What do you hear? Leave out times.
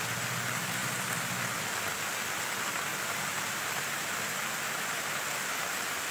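Floodwater rushing through a street in heavy rain.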